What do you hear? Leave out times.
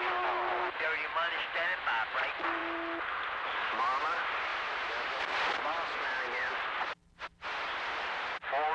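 CB radio receiver with crowded, garbled radio chatter: several voices talking over one another through the static, with steady heterodyne whistles that come and go, typical of long-distance skip.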